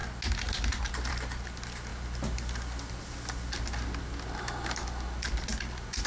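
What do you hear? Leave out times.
Typing on a computer keyboard: irregular runs of key clicks, as a search term is entered.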